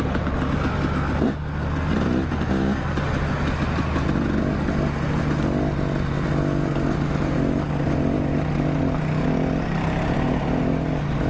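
Off-road vehicle engine running steadily while riding a trail, its low hum under a constant rush of noise, with a few brief changes in engine pitch.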